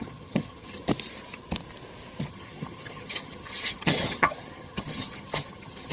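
Footsteps in heavy boots crunching through dry, frost-covered leaf litter, a step roughly every half second or so. There is a denser burst of crunching and rustling about three and a half seconds in, as the walker clambers over a fallen log, and then the steps go on.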